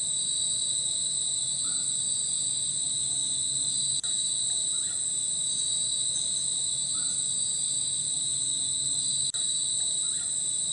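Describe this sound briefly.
Forest insect chorus, a continuous high-pitched steady drone with a pulsing rhythm woven through it.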